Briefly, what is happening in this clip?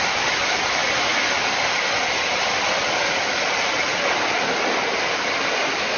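A large horizontal band sawmill running, with its carriage travelling along the rails through a big log: a steady, dense machine noise of motors and blade. The sound shifts abruptly a few times.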